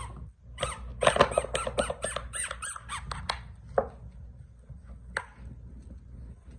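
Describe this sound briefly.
French bulldog puppies playing with toys on a hardwood floor.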